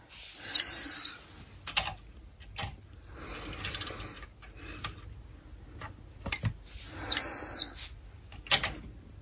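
Kewtech KT63 Plus multifunction tester beeping twice: a steady high half-second beep about half a second in and another near the end, each as a test-button press returns a low continuity reading of about 0.8 ohms. Light clicks and knocks of the leads and tester being handled come in between.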